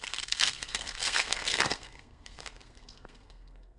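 Foil wrapper of a 2021 Panini Classics Football card pack crinkling and tearing as it is ripped open, loud for about two seconds, then dying down to faint rustling.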